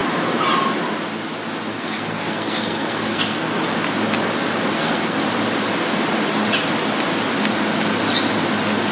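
Outdoor summer ambience with a small bird chirping: a run of short, high chirps about twice a second, starting about two seconds in, over a steady low hum.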